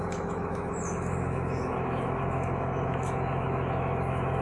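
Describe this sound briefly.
Diesel engine of a Demag truck-mounted mobile crane running steadily.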